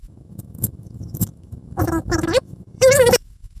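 A guitar instrument cable being taken out of its cardboard packaging by hand: a few light clicks, then two short bursts of rustling and handling about two and three seconds in.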